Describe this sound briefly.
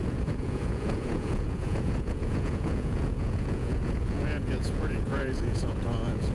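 Steady wind rush buffeting the microphone over the engine and road noise of a motorcycle cruising at highway speed.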